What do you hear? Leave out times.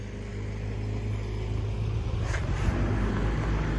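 Small boat's outboard motor running under throttle, growing steadily louder as the boat picks up speed, with a rush of water and wind over it.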